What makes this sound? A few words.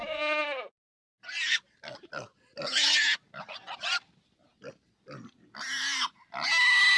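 farm animals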